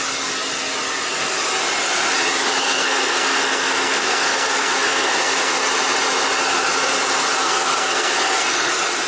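Hand-held hair dryer running, a steady rush of air with a low hum, blowing across wet acrylic paint to spread the cells. It is slightly quieter about half a second in, then steady.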